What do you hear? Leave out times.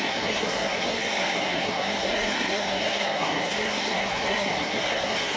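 Steady droning hum with hiss throughout.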